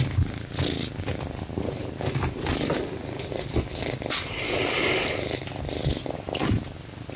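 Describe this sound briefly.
Domestic cat purring faintly, close by, in slow swells.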